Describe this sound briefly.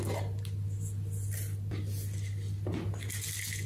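Plastic novelty containers being handled and opened.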